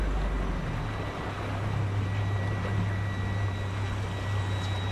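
A boat's engine running at low speed, a steady low hum whose note steps up about a second in.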